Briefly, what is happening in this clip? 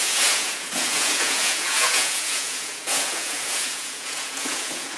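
Plastic bag crinkling and rustling as it is pulled off an espresso machine.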